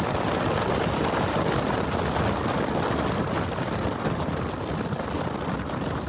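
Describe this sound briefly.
Steady rumbling roar of a moving vehicle, with wind buffeting the microphone.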